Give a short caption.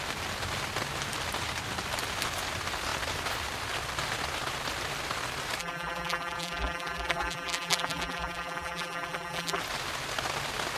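Heavy rain falling steadily on a surface.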